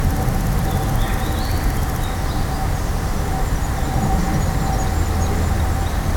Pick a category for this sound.
Soundscapes > Nature